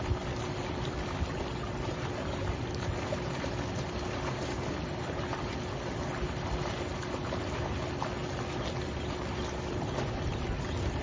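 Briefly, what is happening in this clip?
Hot tub jets running, a steady rush of bubbling, churning water with a constant hum under it.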